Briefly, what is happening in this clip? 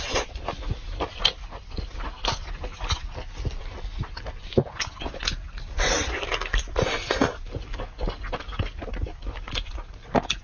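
Close-miked wet chewing and biting of braised pork knuckle.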